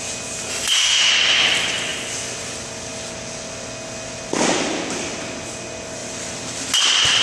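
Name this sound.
baseball bat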